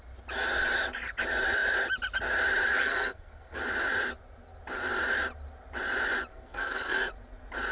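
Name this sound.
barn owl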